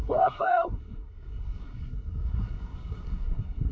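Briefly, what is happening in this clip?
Skis running fast through deep powder snow on a downhill run, a steady rushing hiss in repeated surges, with wind buffeting the microphone.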